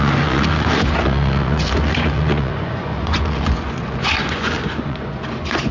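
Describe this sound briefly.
Cardboard takeaway box being opened by hand and its paper lining unfolded: irregular crackling and rustling with scattered sharp taps and clicks.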